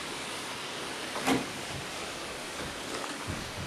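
Steady low background hiss, with one short, sharp sound about a second in and a few faint knocks near the end.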